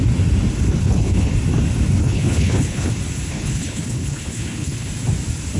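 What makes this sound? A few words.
steam train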